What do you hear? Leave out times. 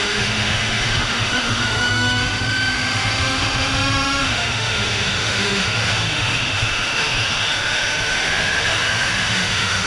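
IAME Leopard 125 cc two-stroke kart engine running hard under racing load.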